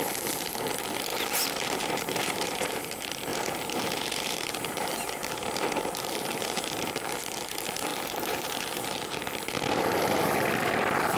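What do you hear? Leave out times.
Brazing torch flame hissing steadily on hot cast iron as a bronze rod is melted into the joint, with scattered sharp crackles and pops.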